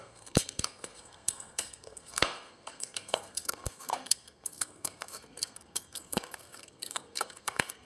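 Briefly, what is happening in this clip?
Shoemaker's hammer driving tacks through a leather upper into a wooden shoe last while lasting the shoe.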